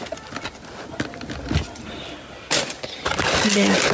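Cellophane-wrapped cardboard cosmetic boxes being handled and shifted on a table: faint scattered clicks, then a rustling crinkle of plastic wrap starting about two-thirds of the way in. A short hummed vocal sound comes near the end.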